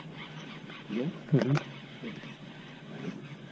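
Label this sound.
voice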